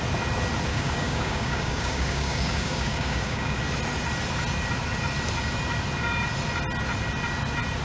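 A distant diesel train approaching: a low steady rumble, with faint steady high tones that stop near the end.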